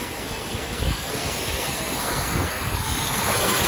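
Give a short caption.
Small waves washing onto a sandy shore, with gusts of wind on the phone's microphone.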